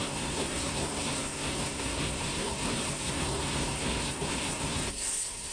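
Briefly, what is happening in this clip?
Band sawmill running, its blade cutting lengthwise through a rengas log with a steady hiss over the machine's hum.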